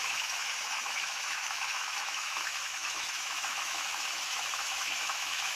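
Masala-coated rohu fish pieces deep-frying in hot oil in a karahi: a steady sizzle as the moisture in the fish cooks out.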